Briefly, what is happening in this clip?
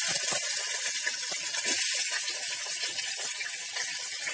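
Raw mutton pieces sizzling loudly in hot ghee in a steel pot, with a few soft knocks as more pieces are dropped in.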